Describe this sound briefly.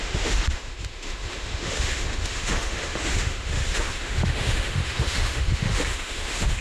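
Floodwater rushing strongly across a road, with wind buffeting the microphone in gusts.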